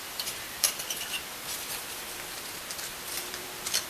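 Thin laser-cut Baltic birch plywood pieces being handled and slotted together by hand: light, scattered clicks and taps of wood on wood, with a sharper click about a second in and another near the end.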